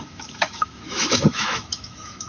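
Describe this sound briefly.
Light knocks and clinks, with small water sounds in a shallow pond.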